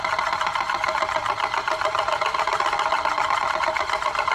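Euler's Disk, a heavy chrome-plated steel disc, spinning and rolling on its round concave base, making a fast, even whirring rattle.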